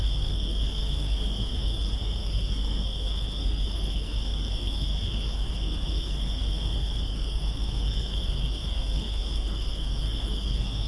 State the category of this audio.
Soundscapes > Nature